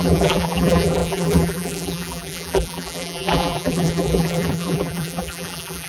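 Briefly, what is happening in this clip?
Kitchen tap running onto chestnuts in a plastic colander while hands rub and turn the nuts in the water, with steady splashing.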